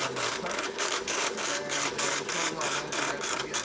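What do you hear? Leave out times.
Index Everest-D V4 braille embosser at work embossing braille pages.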